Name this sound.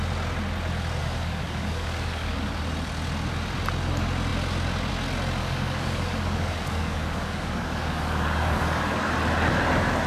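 tow tractor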